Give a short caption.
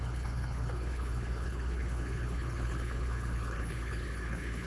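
Heavy diesel engine of a Caterpillar bulldozer running steadily.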